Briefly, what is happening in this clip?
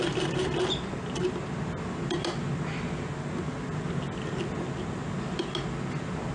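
MIECO straight-stitch sewing machine stitching a seam.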